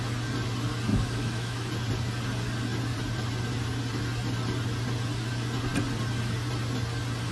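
Steady low mechanical hum of an aquarium filter running, with two short knocks, one about a second in and one near six seconds in.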